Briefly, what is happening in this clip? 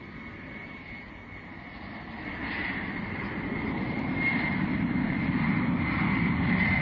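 Boeing 747's four Pratt & Whitney JT9D turbofan engines at takeoff thrust as the airliner lifts off and climbs past.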